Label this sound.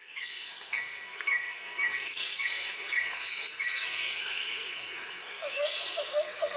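bird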